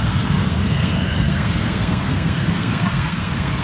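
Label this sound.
ambient noise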